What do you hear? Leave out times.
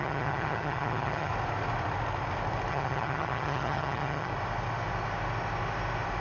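Loud, steady low rumble of the Mirage volcano show.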